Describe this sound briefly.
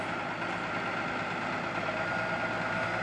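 Farm tractor's engine running steadily at idle close by.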